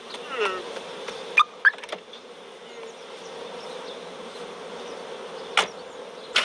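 Car door slams shut about five and a half seconds in. Less than a second later a car engine starts and keeps running, loudly. Before that come a few sharp knocks over a steady background hum.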